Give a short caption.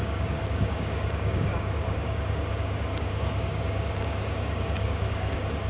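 Diesel-electric locomotive (HGMU-30 class) engine running close by, loud and steady with a strong low hum.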